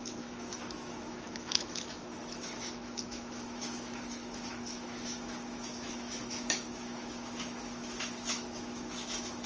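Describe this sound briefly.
Small dogs' toenails clicking and tapping on a tile floor in scattered sharp clicks, over a steady low hum.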